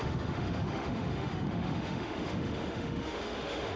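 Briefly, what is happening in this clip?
Airliner passing close by: a steady, loud engine roar with a high whine that sinks slightly in pitch. Wind gusts buffet the microphone.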